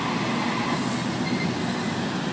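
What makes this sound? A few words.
train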